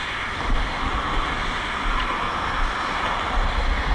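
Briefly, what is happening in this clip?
Wind buffeting the microphone in irregular low gusts, over a steady rush of traffic crossing the highway bridge.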